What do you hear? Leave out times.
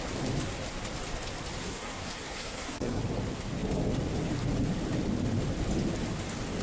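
Heavy rain pouring steadily.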